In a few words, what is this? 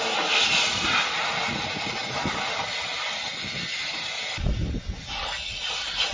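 air line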